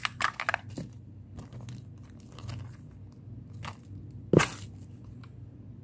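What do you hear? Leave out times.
Crinkly plastic packaging and small plastic cosmetic cases handled.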